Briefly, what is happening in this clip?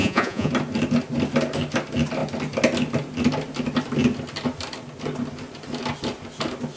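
Hand screwdriver driving a screw through a plastic alarm speaker housing into the wall.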